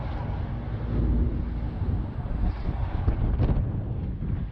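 Wind buffeting the microphone of an on-ride camera as a Trabant fairground ride spins, a steady low rumble with a brief sharp clatter about three and a half seconds in.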